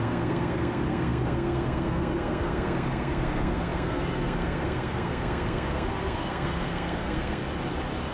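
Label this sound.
engine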